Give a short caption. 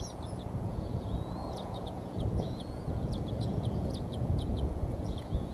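Bald eaglets giving high, thin chirping calls in quick succession as they are fed, over a steady low rumble of wind and movement on the nest.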